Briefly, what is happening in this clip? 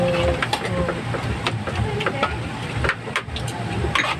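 Spoons and hands clinking now and then against ceramic plates and bowls during a meal, over a steady low engine rumble.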